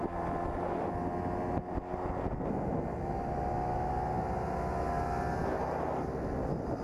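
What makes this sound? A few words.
motorcycle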